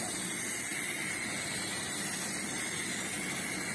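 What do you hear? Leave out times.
Wind-up toy train's clockwork motor whirring steadily as the train runs around a plastic track.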